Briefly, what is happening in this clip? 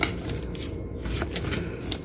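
Pokémon trading cards being flicked and slid one behind another in the hands, a run of short, irregular papery rustles and flicks as cards rub over each other.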